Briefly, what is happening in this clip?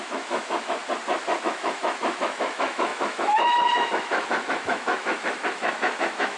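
Southern Railway S15 4-6-0 steam locomotive's exhaust beats, a steady, even chuff that grows louder as the train approaches.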